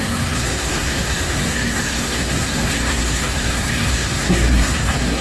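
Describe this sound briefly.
Kitchen tap running steadily, water splashing over an onion held under the stream and into a metal bowl in the sink.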